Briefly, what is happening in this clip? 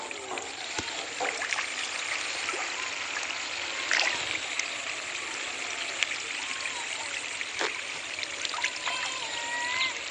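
A dense school of fish fry splashing and churning at the surface of a pond: a faint, steady crackling fizz of water with occasional sharper splashes.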